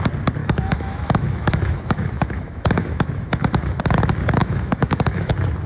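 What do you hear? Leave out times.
Aerial firework shells bursting in a dense, unbroken barrage.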